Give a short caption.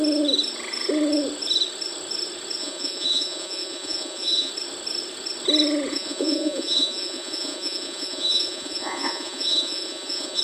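Fisher-Price Sweet Little Lamb Cradle 'n Swing's built-in nature-sounds track playing through its speaker.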